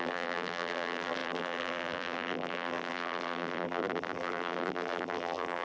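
Twin Pratt & Whitney R-1830 Twin Wasp radial engines of a Consolidated PBY-5A Catalina flying boat running as it flies past low. The engine note drops slightly in pitch and fades a little toward the end.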